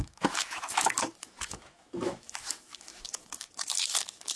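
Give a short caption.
An Upper Deck hockey card box and its packs being torn open by hand: cardboard and wrapper ripping and crinkling in irregular bursts with short pauses.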